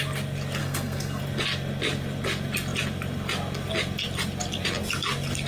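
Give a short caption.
A person chewing and biting mouthfuls of rice and fish curry eaten by hand, with many small sharp, wet mouth clicks. A steady low hum runs underneath.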